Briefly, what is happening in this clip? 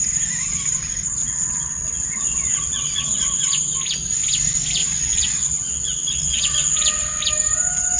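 Birds calling in short repeated chirps and brief whistled notes over a continuous high-pitched insect drone.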